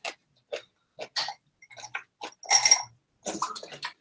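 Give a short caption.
Wet, crunchy crackling of salted shredded raw cabbage being chewed and pressed by hand: a run of short, irregular clicks.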